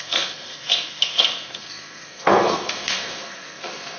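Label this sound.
pepper mill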